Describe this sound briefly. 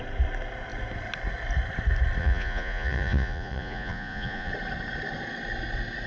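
Muffled underwater sound picked up by a camera in its waterproof housing.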